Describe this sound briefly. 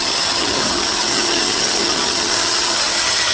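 Power drill boring 3/8-inch holes through a plastic kayak hull for well nuts.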